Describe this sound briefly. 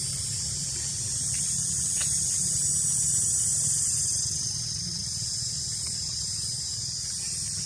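A low steady rumble with a faint thin high tone.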